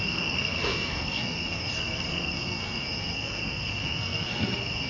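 Crickets singing in an evening chorus: a steady, unbroken high trill.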